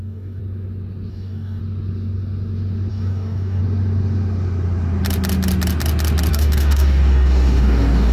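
A diesel multiple unit approaching and passing: a low engine drone swells and slides lower in pitch as it comes by. About five and a half seconds in there is a quick run of sharp, regular clicks, about five a second.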